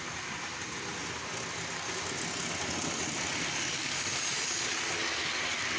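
Fleischmann model class 78 steam locomotive and its coaches running along the track, a steady motor and wheel noise that grows louder as the train comes close and passes, loudest about three and a half to four and a half seconds in.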